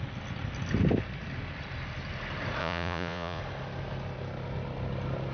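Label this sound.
ATV engine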